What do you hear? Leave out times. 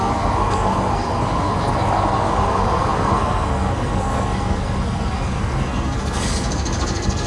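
Diesel freight locomotive running in the distance as it approaches, a steady low engine hum.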